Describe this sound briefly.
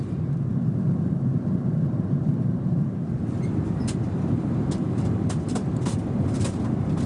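Boeing 777 cabin noise in cruise: the steady low roar of engines and airflow.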